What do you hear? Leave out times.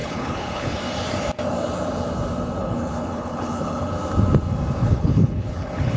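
Bombardier Global 7500 business jet's twin GE Passport turbofans running at low power as the jet taxis, a steady whine of several tones over a rushing hiss, with an uneven low rumble underneath.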